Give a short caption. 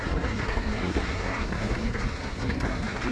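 Mountain bike riding fast down a rough trail: continuous tyre roar, rattling and wind buffeting on the microphone, with a steady low hum underneath.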